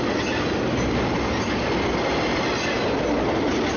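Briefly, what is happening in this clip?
Double-stack intermodal well cars of a BNSF freight train rolling past close by: a steady loud rumble of steel wheels on rail, with clacking over the rail joints.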